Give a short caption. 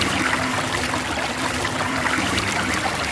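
Water rushing and swirling steadily down a whirlpool vortex.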